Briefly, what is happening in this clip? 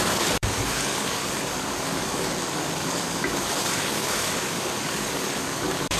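Spinach and potato curry sizzling and bubbling in a wok on full heat while a wooden spatula stirs it, as its last water cooks off and the oil separates.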